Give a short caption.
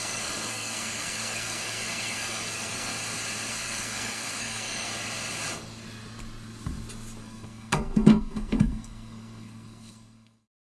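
Hot air rework station set to 400 degrees blowing on a circuit board.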